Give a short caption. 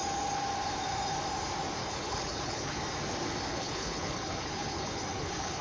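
Aluminium rod breakdown (wire-drawing) machine running.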